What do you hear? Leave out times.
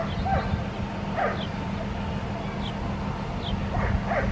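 A dog yipping: several short, high-pitched yips scattered through, over a steady low hum.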